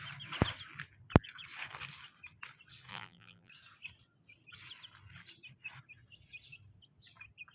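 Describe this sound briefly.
Young chicks pecking and scratching in loose dirt, with scattered scratching and rustling sounds, faint short peeps and a few sharp clicks.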